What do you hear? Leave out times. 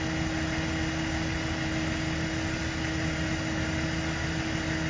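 The tow truck's engine runs steadily, driving the hydraulics that tilt the Trail King TK80HST's hydraulic sliding tail, with a constant mechanical hum.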